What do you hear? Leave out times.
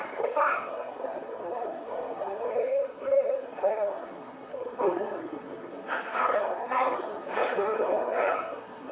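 Dogs in a shelter kennel block barking and yipping, with some whimpering between barks.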